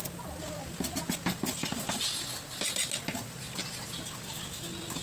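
Chef's knife scraping and tapping on a wooden cutting board as diced onion is gathered up and pushed onto a plastic plate. Scattered sharp clicks, with a denser cluster about three seconds in.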